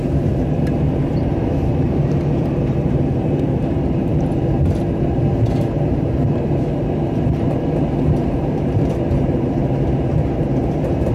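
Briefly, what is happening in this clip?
Airbus A321 cabin noise while taxiing: a steady hum from the engines at idle, with a couple of held tones.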